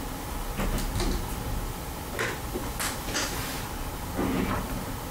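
Light clicks and taps of hard plastic as a Lion-O action figure is handled and its sword accessory is fitted into its hand. A handful of small clicks, the sharpest clustered in the middle.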